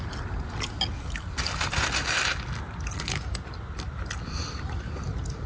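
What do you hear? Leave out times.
Soup being eaten with spoons: scattered small clicks of metal spoons against ceramic bowls, with quiet chewing.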